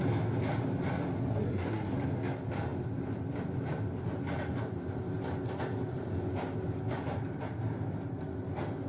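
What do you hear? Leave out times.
Grimme Rexor 620 sugar beet harvester running while unloading: a steady machine drone, with irregular knocks and clatter of beets tumbling off the discharge elevator into the trailer.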